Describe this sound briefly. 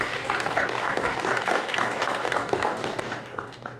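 Audience applauding.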